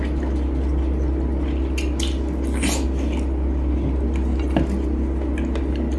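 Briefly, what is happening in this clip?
Close-up chewing and biting of grilled pork sausage (nem nướng), with wet mouth sounds and scattered sharp clicks.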